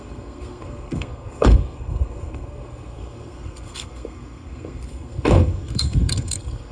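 Two sharp thumps about four seconds apart, each followed by a short low rumble. A few light clicks come right after the second thump, over a steady low background rumble.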